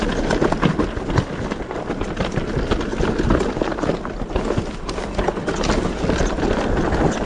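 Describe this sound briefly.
Mountain bike riding downhill over rough, stony trail: a steady rush of tyre noise with constant rattling clicks and knocks from the bike over the bumps, and wind buffeting the microphone.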